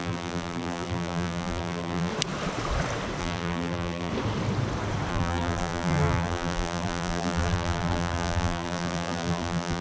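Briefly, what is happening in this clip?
Creek water flowing steadily, with wind on the microphone.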